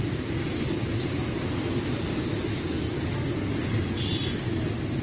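Steady low outdoor rumble with no clear events, with a brief faint high tone about four seconds in.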